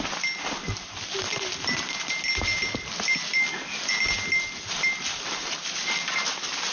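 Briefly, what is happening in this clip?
Footsteps crunching and rustling through dry bamboo leaf litter and fallen bamboo stems on a downhill trail, in irregular steps. A faint high ringing tone comes and goes throughout.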